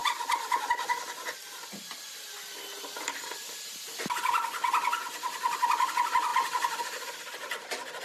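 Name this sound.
woodworking tools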